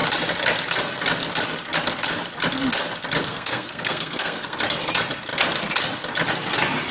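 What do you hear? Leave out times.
Antique hand-cranked washing machine being turned by its handle.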